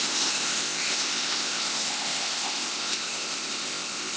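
Tomato, onion and chilli masala sizzling in a frying pan over a low gas flame, a steady even hiss. There is a light click about three seconds in.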